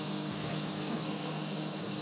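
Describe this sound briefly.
Petrol pump dispenser running steadily as fuel flows through the nozzle into the car, a constant mechanical hum with a few low steady tones.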